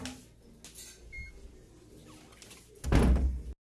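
Wooden door with a metal lever handle being opened: a few light clicks from the handle and latch, then a louder noise lasting under a second near the end that cuts off abruptly.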